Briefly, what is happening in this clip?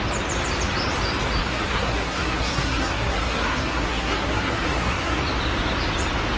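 Woodland ambience.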